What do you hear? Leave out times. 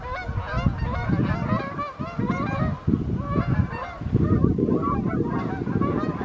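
A flock of Canada geese honking in flight, many birds calling at once in dense overlapping honks.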